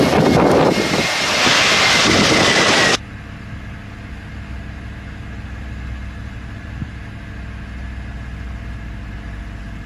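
Airbus A321neo airliner landing: loud jet engine noise with a high whine slowly falling in pitch, cut off abruptly about three seconds in. A much quieter, steady low engine hum follows, from a small propeller plane on the runway.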